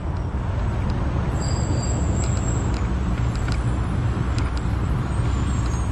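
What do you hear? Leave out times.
City road traffic heard from a bicycle: a steady wash of passing cars and engine noise over a constant low rumble.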